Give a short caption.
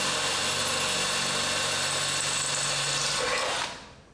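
Power drill boring holes in sheet metal for a garage door lock's mounting bracket.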